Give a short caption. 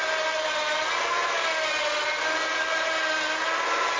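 Winch motor on a homemade forklift frame whining steadily as it winds in, lifting a water tote.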